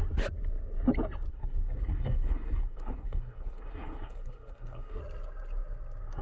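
Sea water sloshing and splashing around a camera held at the surface, over a steady low rumble, with many scattered small clicks and knocks.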